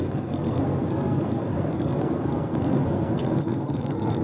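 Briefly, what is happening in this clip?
Car driving on a road.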